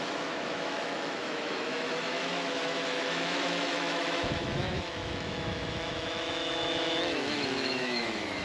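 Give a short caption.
A quadcopter fishing drone's rotors whining overhead, a hum of several tones that grows as the drone comes in and hovers close.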